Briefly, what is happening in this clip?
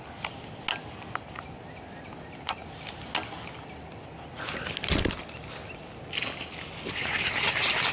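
A baitcasting reel and rod being handled.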